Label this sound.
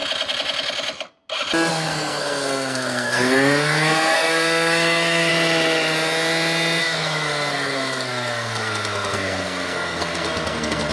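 scooter engine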